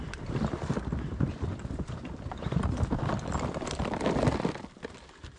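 Wind buffeting the microphone, with irregular knocks and rustling throughout; it drops away about four and a half seconds in, with one sharp knock just before the end.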